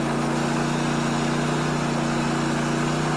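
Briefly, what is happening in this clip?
Engine of a Vallee Sawmills Green Monster Wide bandsaw mill running steadily under load while its band blade cuts through a wide maple log. A constant low hum sits over an even hiss from the blade.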